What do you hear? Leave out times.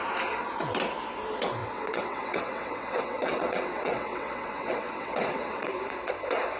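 A burning lorry with its load bursting in the fire.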